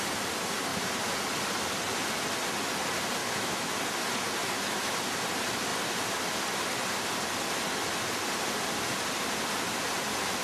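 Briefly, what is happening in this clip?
Nisqually River in flood: fast floodwater rushing in a loud, steady roar of noise that does not change.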